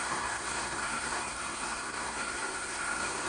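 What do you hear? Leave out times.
Harbor Freight 1x30 belt sander running with a hatchet's steel edge held against the belt to sharpen it: a steady motor hum under the hiss of the belt grinding.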